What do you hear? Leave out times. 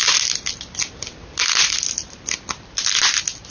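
Clay figures with a dried, hardened surface being squeezed and pulled apart by hand.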